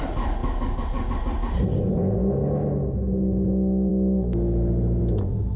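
Toyota four-cylinder engine cranked by the starter and catching at once, then settling into a steady fast idle. This is the first start after the fuel injectors were refitted.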